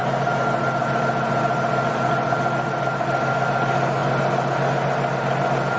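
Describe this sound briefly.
Cummins Big Cam III NTC-400 inline-six turbo diesel idling steadily during warm-up after a cold start.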